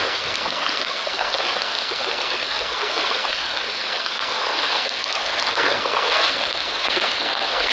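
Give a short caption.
Heavy rain and floodwater on a flooded street: a steady hiss with scattered sharp ticks.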